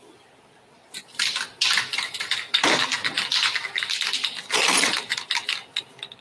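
Aerosol can being shaken and handled: fast runs of rattling clicks for about five seconds, with a few louder rushes of noise. The clicking stops about a second before the end.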